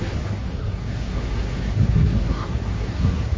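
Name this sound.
wind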